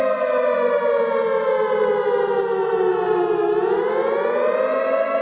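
Civil defense air-raid siren wailing as a nuclear attack alarm. Its pitch slowly falls for about the first three and a half seconds, then rises quickly back to its high note.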